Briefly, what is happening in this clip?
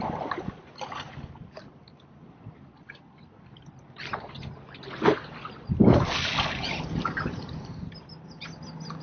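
Small waves lapping and sloshing against shoreline rocks, in irregular surges, with a few stronger washes.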